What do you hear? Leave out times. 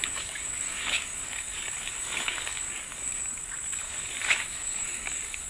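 Steady high-pitched chorus of insects, with a few brief splashes and rustles.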